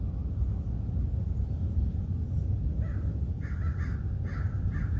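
Crow cawing: a quick series of short, harsh caws starting about halfway through, over a steady low rumble.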